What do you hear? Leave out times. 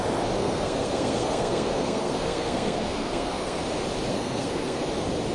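Ocean surf washing steadily onto a sandy beach, an even rushing noise with no distinct breaks.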